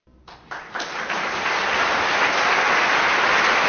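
Audience applauding: after a brief silence it sets in within about a second and holds at a steady level.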